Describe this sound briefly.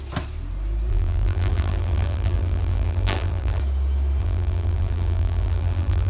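Rear-loader garbage truck's diesel engine.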